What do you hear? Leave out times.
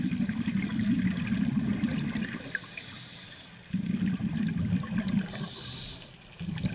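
A scuba diver breathing through a regulator underwater. Each breath is a short hiss on the inhale.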